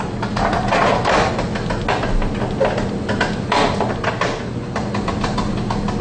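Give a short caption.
Hands handling a plastic wall-mounted timer enclosure: scattered clicks and knocks.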